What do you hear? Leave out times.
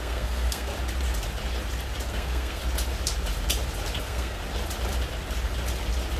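Spring rain falling on a pressure-treated wooden deck: a steady patter full of sharp individual drop ticks, over a constant low rumble.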